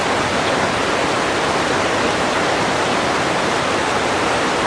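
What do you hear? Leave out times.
Steady rush of falling water from a waterfall.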